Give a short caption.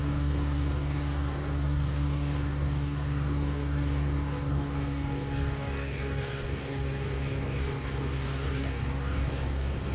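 1956 Johnson 30 hp Javelin outboard, a two-cylinder two-stroke, running steadily under way at cruising speed.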